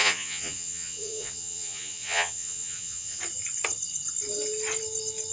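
Crickets chirping steadily, with a few sharp clicks and knocks over them. About three-quarters of the way in, a faint steady tone sets in and holds.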